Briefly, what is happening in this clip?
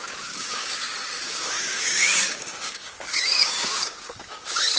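Traxxas Summit RC truck's 2700KV brushless motor and gear train whining over a steady hiss. The pitch rises and falls several times as the throttle is worked.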